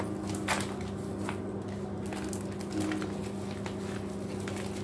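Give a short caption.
Gloved hands crumbling and sifting dry white cement chunks in a metal bowl: gritty crunching and trickling crackles.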